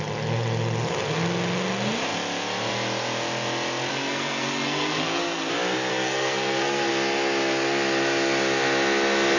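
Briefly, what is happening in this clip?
Supercharged engine of a Ford pulling truck at full throttle under load as it drags a weight-transfer sled.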